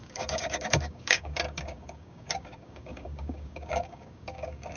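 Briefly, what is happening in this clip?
Hand abrasive work on a steel tomahawk head clamped in a vise.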